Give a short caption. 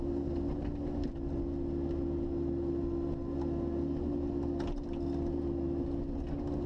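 Bobcat E50 mini excavator's diesel engine running steadily under hydraulic load as the ripper tooth tears through roots.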